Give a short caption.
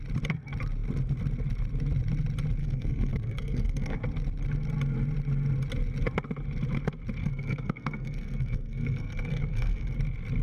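Mountain bike ridden fast over a dirt trail, heard from a camera mounted low on the front fork: a steady rumble from the knobby front tyre on the ground, with frequent clicks and knocks as the bike rattles over bumps.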